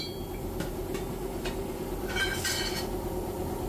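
Steel rod knocked against a motorcycle exhaust pipe to punch through and free the header pipe from the muffler. There is a sharp ringing metal clang at the start, a few light taps, then two more ringing clangs about two and a half seconds in, over a steady low hum.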